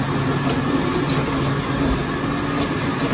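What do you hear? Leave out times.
A steady low machine hum with a few faint short clicks.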